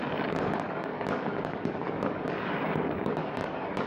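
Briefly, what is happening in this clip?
Fireworks going off all across a town at once: a constant, dense crackle of bangs and pops.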